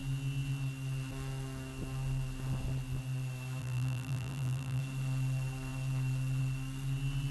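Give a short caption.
Multirotor drone's electric motors and propellers humming steadily, with a thin high whine above the hum; faint overall.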